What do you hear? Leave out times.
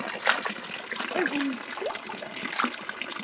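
Water splashing and trickling as a fishing net is drawn through a shallow pond, with faint voices.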